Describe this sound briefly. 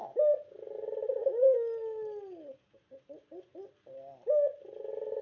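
Puter (Barbary dove) cooing in long, deep, bass coos.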